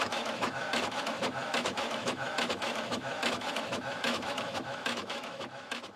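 Fast, irregular soft clicking and scratching that fades away to silence at the end.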